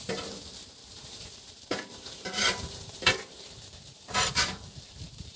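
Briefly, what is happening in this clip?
Metal spatula scraping and tapping on a hot steel griddle top, in irregular strokes as burger patties and onions are turned, over a faint sizzle of the food frying.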